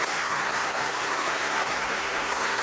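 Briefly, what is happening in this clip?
Audience applauding.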